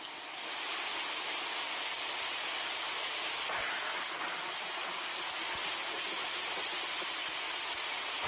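A loud, steady noise, a dense hiss-like din with no tune or voice, broken by two knocks about three and a half and eight seconds in; it is loud enough to make a person cover her ears.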